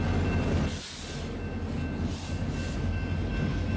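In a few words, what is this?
train horn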